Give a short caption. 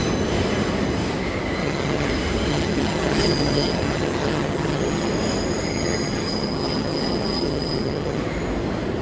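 New York City subway trains running through the station with a steady loud rumble.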